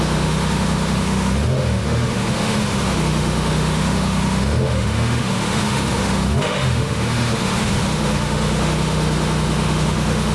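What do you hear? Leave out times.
Turbocharged Mitsubishi 6G74 3.5-litre V6 idling steadily, heard from inside the car.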